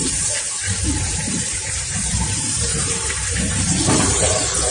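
Water running steadily from a kitchen tap into a steel sink while cut raw mango pieces are rinsed, with a light knock about four seconds in.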